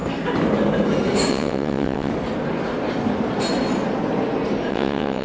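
Hard wheels of a rolling suitcase rumbling steadily across a marble floor, with a few sharper clicks over the seams.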